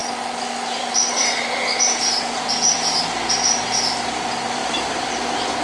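High-pitched chirping in short clusters of two or three from a small animal, over a steady hum.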